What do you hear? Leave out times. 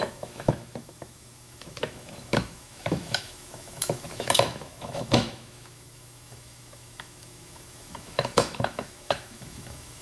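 Steel gears and shafts of a Peerless riding-mower transmission clinking and knocking as they are handled and fitted into the open gearcase: irregular sharp metallic clinks.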